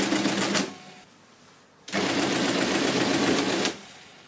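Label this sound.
mechanical calculator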